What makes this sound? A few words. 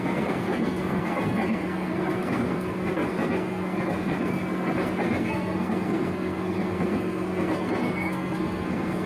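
train motor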